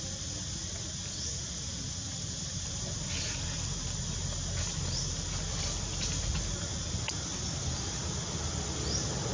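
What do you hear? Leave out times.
A steady high-pitched insect drone over a low rumble.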